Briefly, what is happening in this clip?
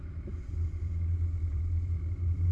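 Fire boat's engine and pump running with a steady low drone, mixed with the rush of the jet from its bow-mounted water cannon.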